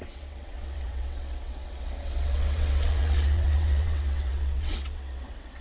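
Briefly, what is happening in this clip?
A vehicle passing close by.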